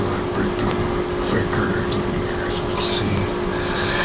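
Indistinct, muffled voices from a television, over a steady electrical hum.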